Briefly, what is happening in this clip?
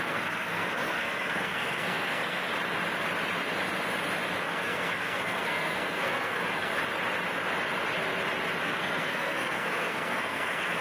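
Bandit Beast 3680 horizontal grinder running under load as it grinds brush: a steady, dense mechanical noise without let-up.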